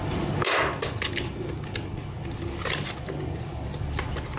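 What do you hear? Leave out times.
Hard plastic toy shell parts being handled and pressed together: scattered clicks, knocks and rubbing.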